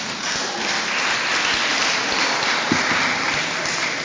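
Audience applauding, building up and then fading away near the end.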